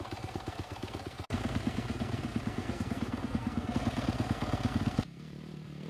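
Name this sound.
dirt bike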